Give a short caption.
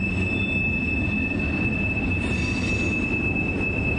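Freight cars of a slow-moving train, boxcars and tank cars, rolling past with a steady low rumble of wheels on rail. A high steady squeal from the wheels holds through most of it, with shorter squeals coming and going.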